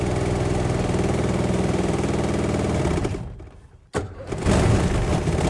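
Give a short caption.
Engine of a 1984 Kitfox 1 light plane running with its wooden propeller turning, kept going after an earlier stall on old fuel.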